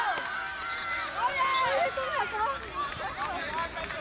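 High-pitched children's voices shouting and calling on an outdoor football pitch. A burst of cheering over a goal fades in the first half-second, leaving scattered fainter calls.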